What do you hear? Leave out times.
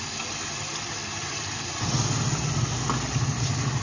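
Chicken curry simmering and sizzling in a metal pot over a wood fire, with a metal ladle clinking and scraping against the pot now and then.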